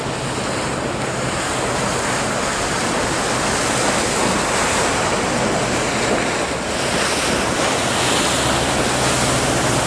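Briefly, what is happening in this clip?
Breaking waves and surf wash steadily, with wind on the microphone.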